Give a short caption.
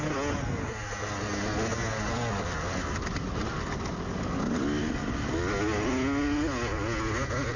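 Honda CR250 two-stroke motocross engine revving hard under load, its pitch climbing and dropping again and again as the rider works through the gears.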